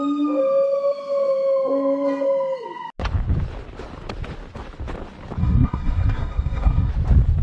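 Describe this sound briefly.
A golden retriever howling in several drawn-out howls along with a siren that wails in slow falling and rising sweeps.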